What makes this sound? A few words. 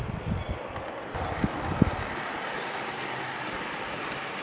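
model train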